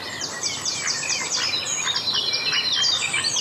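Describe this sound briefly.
Wild songbirds singing.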